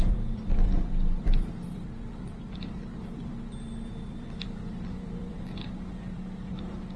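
Car engine and road noise from a vehicle driving downhill on a mountain road, a steady drone, with several low thumps in the first second and a half.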